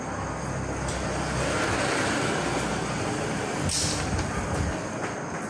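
Chalk writing on a blackboard: a run of scraping strokes and small taps, with one sharp tap about halfway through.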